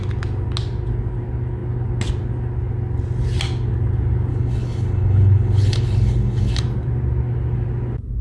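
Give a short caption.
Hard 3D-printed plastic crossbow parts clicking and knocking as they are handled and pressed together: scattered sharp clicks.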